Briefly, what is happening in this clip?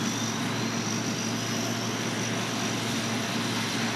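C-130 Hercules' four Allison T56 turboprop engines running with propellers turning as the aircraft sits and taxis.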